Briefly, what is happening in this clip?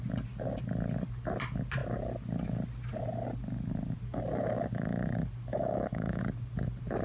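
Orange tabby kitten purring steadily while being stroked.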